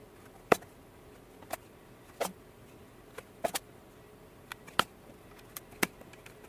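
Drywall knife clicking and tapping against the wall and corner bead while mud is worked into the gap. The clicks are sharp and irregular, about one a second, and the loudest comes about half a second in.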